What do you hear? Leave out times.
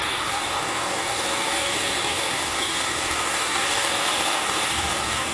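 2011 John Deere Z710A zero-turn mower's Kohler Command engine running steadily at idle.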